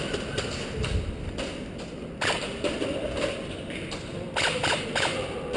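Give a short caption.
Airsoft electric rifle (AEG M4A1) firing single shots on semi-auto.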